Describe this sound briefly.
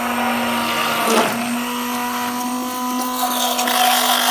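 Philips hand blender running in a pot of milk cream, churning it into butter.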